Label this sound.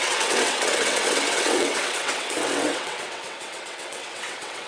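dirt bike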